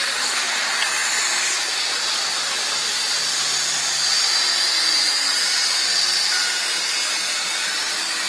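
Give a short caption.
Model railway locomotive running a train around the track: an electric motor whine that wavers up and down in pitch over a steady hiss of wheels on rail.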